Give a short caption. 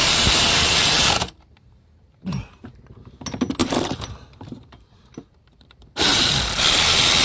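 Cordless 12-volt ratchet running, driving in the power steering pump's mounting bolts.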